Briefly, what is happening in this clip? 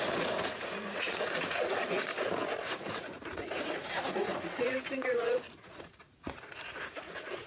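Latex twisting balloons rubbing and squeaking against each other and the hands as they are twisted and shaped.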